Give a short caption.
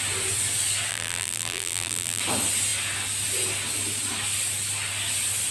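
Gravity-feed air spray gun hissing steadily as it sprays topcoat onto a car bumper.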